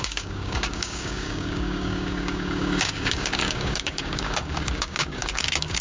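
Car engine running slowly and steadily as the car creeps forward. From about two and a half seconds in, a rapid run of sharp cracks and snaps as the tyre crushes a plastic toy top.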